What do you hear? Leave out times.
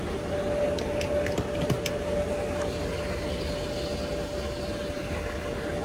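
Steady background hum inside a Boeing 737 cockpit on the ground, a even hiss and rumble with a steady tone running through it, the sound of the cabin air and equipment fans.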